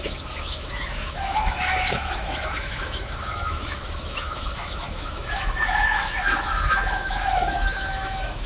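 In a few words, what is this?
chicks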